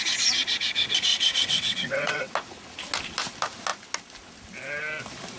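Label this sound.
sheep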